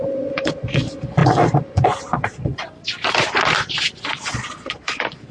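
A sheet of origami paper rustling and crinkling in short, irregular bursts as hands fold and crease it. The loudest rustle comes about three and a half seconds in, as the sheet is opened out flat.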